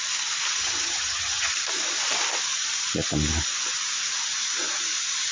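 Steady high-pitched drone of a dusk insect chorus in tropical rainforest, with a few light ticks from movement along the forest path.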